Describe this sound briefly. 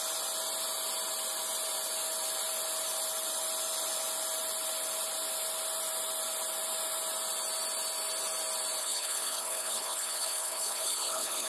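INGCO electric paint sprayer's turbine blower running steadily: a constant whining hiss with a steady hum-like tone, as paint is sprayed onto a wall.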